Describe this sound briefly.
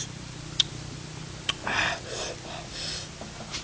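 A man's sharp hissing breaths sucked in and out through the mouth, several in a row, the reaction to sour lime dipped in hot chili paste, with a few sharp mouth clicks between them over a low steady hum.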